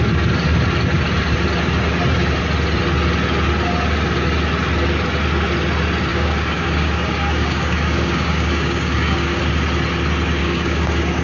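A steady low machine hum with a few constant tones, unchanging throughout.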